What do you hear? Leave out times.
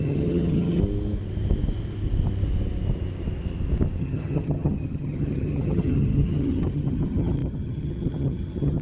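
A motor vehicle's engine accelerating.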